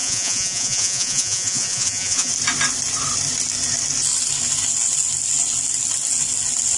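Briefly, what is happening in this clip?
Steady sizzling hiss and bubbling of stovetop cooking.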